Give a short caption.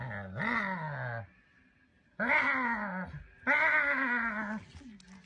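A dog vocalising in four drawn-out, wavering grumbling howls, each falling in pitch.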